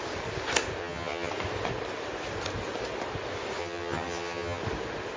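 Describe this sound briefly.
Cardboard box being handled by hand as its flaps are pulled open, with rustling and a few sharp knocks.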